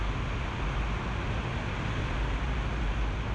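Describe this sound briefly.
Car driving on a wet road: steady road and tyre noise with a low engine and drivetrain rumble.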